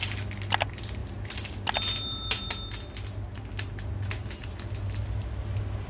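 Scattered clicks and light clatter of kitchen things being handled while instant coffee is made, with one brief ringing clink about two seconds in, over a steady low hum.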